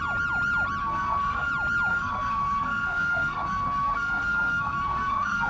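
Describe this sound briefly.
European ambulance two-tone hi-lo siren, alternating evenly between a higher and a lower tone, over a low steady rumble.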